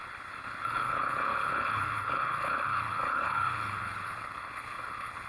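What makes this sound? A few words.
ATV engine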